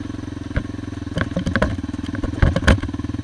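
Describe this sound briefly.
Motorcycle engine running steadily at low, even revs while riding a rutted dirt track.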